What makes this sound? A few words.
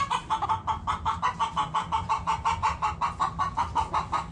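chicken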